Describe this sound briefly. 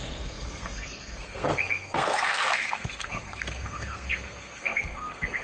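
Forest ambience.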